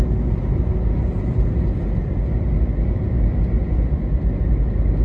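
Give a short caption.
Car driving at highway speed: a steady rumble of road and engine noise.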